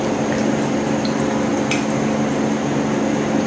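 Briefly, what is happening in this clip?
Hot oil sizzling steadily in a frying pan as shallow-fried chicken cutlets are lifted out, over a steady low hum. A few sharp clicks of metal tongs against the pan.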